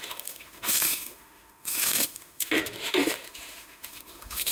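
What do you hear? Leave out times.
Liquid splashing out onto dry ground in several short spurts with quiet gaps between.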